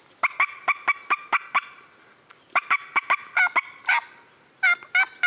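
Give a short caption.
Wild turkeys calling: two loud gobbles.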